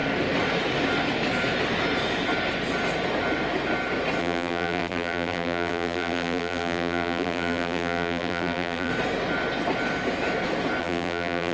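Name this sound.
freight train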